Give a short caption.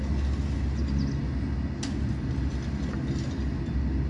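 Freight train of tank wagons rolling past: a steady low rumble.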